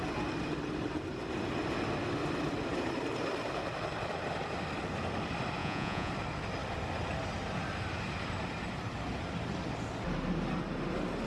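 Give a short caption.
Wooden roller coaster train running along its track, a steady loud rumble and clatter of wheels on the wooden track.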